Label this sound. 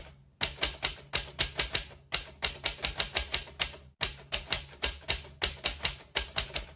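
typewriter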